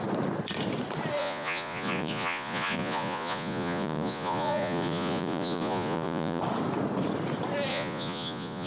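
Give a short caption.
Tennis balls struck by rackets and bouncing on a hard court, irregular sharp pops over an outdoor background of voices talking.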